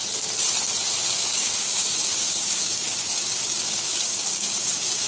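Chopped vegetables (shredded cabbage, tomato, green chilli, coriander) sizzling steadily in hot oil in a kadhai.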